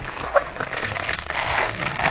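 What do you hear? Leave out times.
Long white latex modelling balloon squeaking and rubbing as hands twist it into a bubble, with a few short squeaks.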